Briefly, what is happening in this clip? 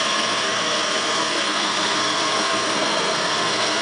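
Early-1940s LeBlond 19-inch engine lathe running steadily at speed while a boring bar cuts the bore of a bronze bushing.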